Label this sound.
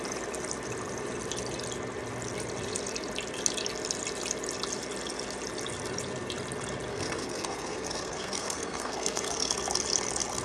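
cooking pot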